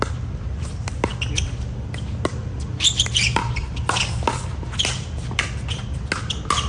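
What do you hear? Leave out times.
Pickleball rally.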